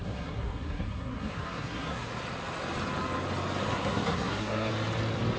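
Classic saloon cars driving past on a road: engine hum and tyre noise that swell to their loudest about four and a half seconds in as one passes close, then drop away suddenly at the very end.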